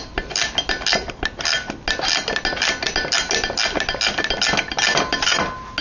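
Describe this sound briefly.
Steel wrench clinking on the bolt at the center joint of a driveshaft as it is worked loose, with a screwdriver wedged through the universal-joint yoke as a brace.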